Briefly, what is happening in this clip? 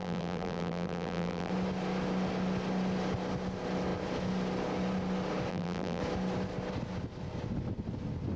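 Motor of a ski boat towing a barefoot skier, running as a steady drone under wind and water rush.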